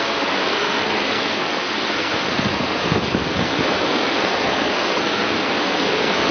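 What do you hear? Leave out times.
Steady, even rush of a severe thunderstorm squall's high wind and heavy wind-driven rain lashing the trees.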